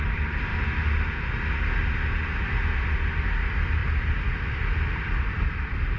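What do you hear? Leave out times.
Motorcycle engine running at a steady cruise, with steady wind and road noise.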